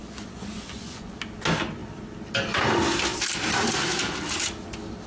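Metal knocking and rattling from handling at an open oven: one sharp knock about one and a half seconds in, then about two seconds of clattering.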